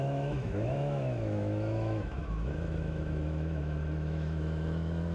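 Sportbike engine revving up and easing off twice at low speed, then holding a steady note from about two and a half seconds in.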